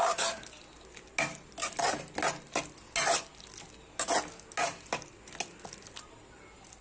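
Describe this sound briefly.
Steel spoon stirring and scraping a thick tomato and cucumber curry around a metal pan, in irregular strokes with a few louder bursts of scraping.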